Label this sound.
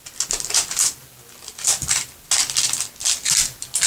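building tiles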